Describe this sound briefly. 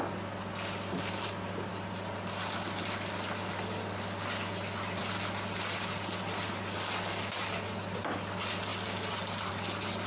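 Kitchen handling sounds while cooking.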